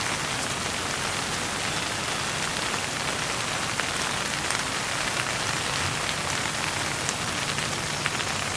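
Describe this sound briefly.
Heavy rain falling steadily in a dense, even downpour.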